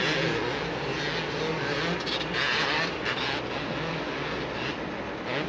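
Two-stroke motocross bike engines revving hard and backing off, the pitch climbing and dropping with the throttle, with louder surges just after the start and about two and a half seconds in.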